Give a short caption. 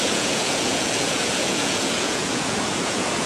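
Fast, shallow stream water rushing over rocks, a steady even hiss.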